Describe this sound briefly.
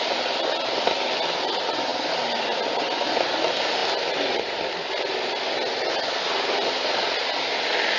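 Model train running along its track, heard from a camera riding on it: a steady rushing rattle of wheels and motor.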